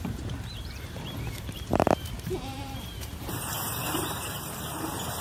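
A goat kid bleats once, short and faint, near the middle, followed by a second softer call; faint high chirps come just before. Otherwise near silence, with a steady hiss taking over after about four seconds.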